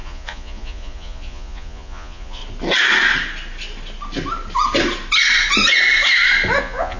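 Three-week-old Siberian husky puppies yipping and squealing as they play-fight: a sharp yelp about two and a half seconds in, then a string of short, high yips and whines.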